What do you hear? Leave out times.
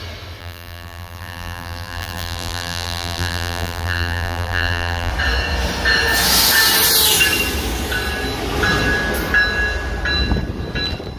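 Vale GE Dash 9 diesel-electric locomotive passing at speed with a loaded iron-ore train.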